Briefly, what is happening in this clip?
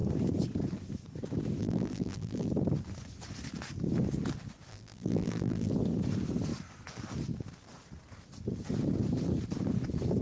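Footsteps crunching in snow while picking a way down a trampled snowy slope.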